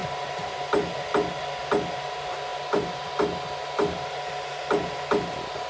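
Flashforge Guider 2 3D printer during Z-offset calibration: a run of short clicks, about two a second, as the negative button is pressed over and over to step the build plate up toward the nozzle. A steady hum from the printer runs underneath.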